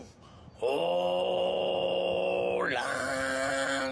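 A man's long, drawn-out moan held at a steady pitch, starting just under a second in after a short pause; after about two seconds it slides in pitch into a second held note.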